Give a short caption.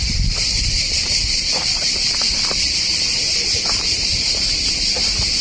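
A steady, high-pitched chorus of insects throughout.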